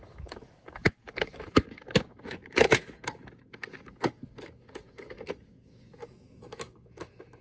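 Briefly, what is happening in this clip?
Irregular plastic clicking and rattling of Nerf foam-dart blasters being handled.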